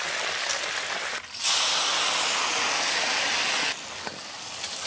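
Crayfish deep-frying in a wok of hot oil, a steady hissing sizzle. It drops out briefly about a second in, comes back louder, and eases off again about three and a half seconds in.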